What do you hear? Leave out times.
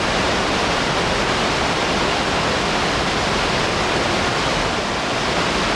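Acquafraggia waterfall: a steady rush of falling water.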